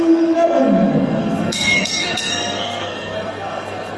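Boxing ring bell struck about three times in quick succession and ringing on, signalling the start of the 11th round.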